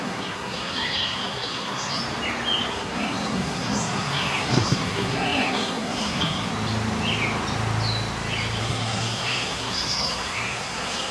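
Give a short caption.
Many small songbirds chirping and twittering continually over outdoor background noise.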